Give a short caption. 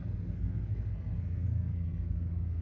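A steady low rumble with a droning hum, with no sudden blast in it.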